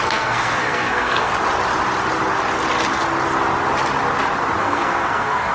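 Toy rubber-band-powered plane's propeller whirring faintly as it circles on its tether, over a steady outdoor background hiss, with a light click just after the start.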